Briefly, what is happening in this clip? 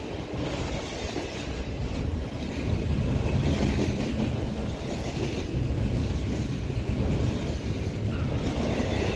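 A double-stack intermodal freight train's loaded well cars rolling past close by: a steady heavy rumble with the rapid clickety-clack of wheels over the rails.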